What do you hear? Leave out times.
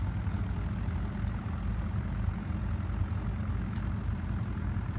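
Diesel tractor engines running steadily under load while plowing.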